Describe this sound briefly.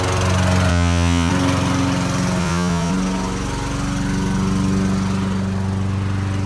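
Lawn mower engine running steadily, its loudness swelling and easing a little as it goes.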